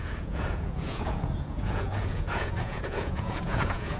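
A player's running footsteps with heavy handling and wind rumble on a body-worn GoPro action camera. There is a sharp knock near the end.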